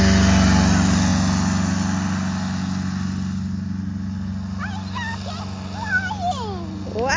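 Fresh Breeze Monster 122 paramotor trike running at takeoff power, its engine and propeller drone steady and slowly fading as it climbs away. From about four and a half seconds in, a child's high, excited voice calls out in rising and falling squeals, loudest near the end.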